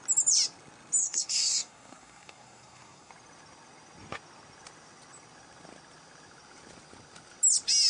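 Chickadees calling: short clusters of high, thin notes that slide downward, a couple of bursts near the start and a couple more near the end.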